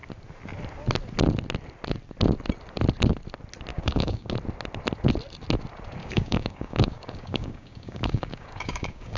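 Footsteps on gravel and dirt, with heavier steps among many irregular sharp clicks and knocks.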